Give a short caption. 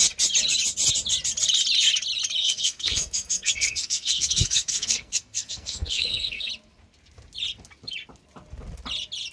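A flock of budgerigars chattering and warbling.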